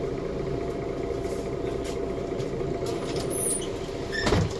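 Mercedes OM457LA diesel engine of a Mercedes-Benz Conecto G articulated city bus running at steady revs, heard from inside the passenger cabin as a steady hum. About four seconds in there is a single short, sharp thump.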